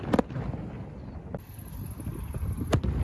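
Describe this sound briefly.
Fireworks display.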